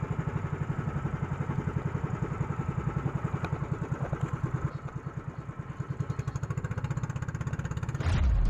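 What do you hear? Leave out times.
Small engine of an outrigger banca running steadily with a rapid, even pulsing beat.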